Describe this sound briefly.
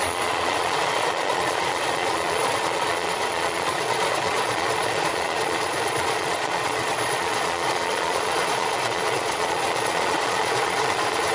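Vertical milling machine running.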